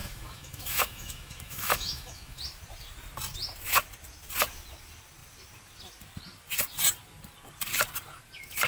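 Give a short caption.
Knife cutting a peeled onion on a thick round wooden chopping block: about eight sharp, irregular knocks as the blade goes through the onion and strikes the wood.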